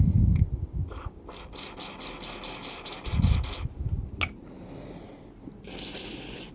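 Aerosol carburetor cleaner sprayed in short hissing bursts through a thin red nozzle straw onto small carburetor parts. Dull knocks of the parts being handled on a plastic parts tray come in between.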